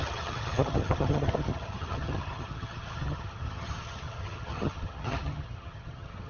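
Amtrak Pacific Surfliner passenger train rolling away over the track: wheels clicking over rail joints and a steady low rumble that slowly grows quieter as the train recedes.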